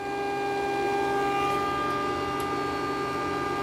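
Lincoln Electric SP-170T MIG welder switched on and idling, giving a steady, even electrical hum with several fixed tones in it.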